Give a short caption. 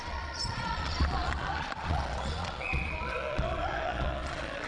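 Indistinct voices and chatter echoing in a large sports hall, with balls bouncing on the wooden floor and occasional brief high squeaks.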